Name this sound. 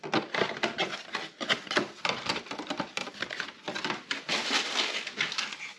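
plastic wrapper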